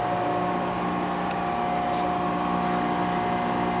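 Brown & Sharpe Micromaster surface grinder running, a steady machine hum with a steady whine, from its motors and fan. One short click about one and a half seconds in.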